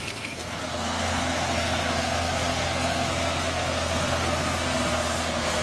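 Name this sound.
tractor engine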